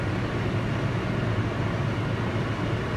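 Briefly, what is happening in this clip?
Subway car interior running noise with a steady low hum as the train pulls into a station.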